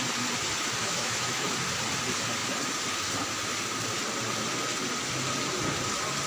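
Steady, even rushing hiss with faint murmuring voices underneath.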